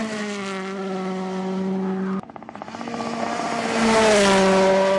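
Volkswagen Polo R WRC rally car's 1.6-litre turbocharged four-cylinder engine at high revs, passing close by, its note dropping in pitch as it goes past. The sound cuts off abruptly partway through, and a second pass-by then builds to the loudest point near the end, again falling in pitch.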